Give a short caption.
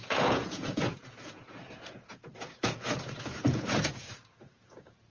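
Cardboard boxes being handled and opened on a shelf: irregular rustling, scraping and light knocks.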